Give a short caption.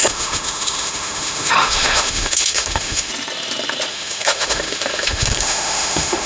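Hand-tool scraping and scratching on a small electric motor.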